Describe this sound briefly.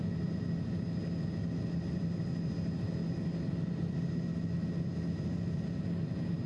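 Helicopter rotor and engine noise heard inside the cabin in flight.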